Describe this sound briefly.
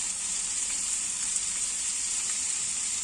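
Roast pork pieces and cubed winter melon sizzling steadily in a hot wok, an even frying hiss with a few light pops.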